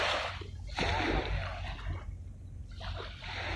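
Small waves washing and splashing at the water's edge in repeated surges, each about a second long, over a steady low hum.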